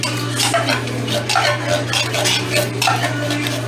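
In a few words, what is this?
spoon and tin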